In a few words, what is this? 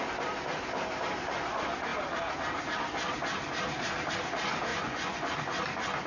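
power hammer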